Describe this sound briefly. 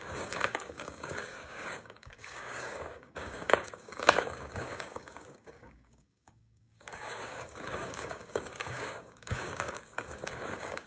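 Dry bar soap crumbled into flakes and powder being squeezed and crushed by hand: a continuous dense crunching and crackling.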